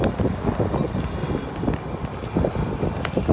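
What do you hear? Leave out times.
HAL Light Combat Helicopter flying an aerobatic display pass, its rotor beating in quick, uneven pulses over the engine noise.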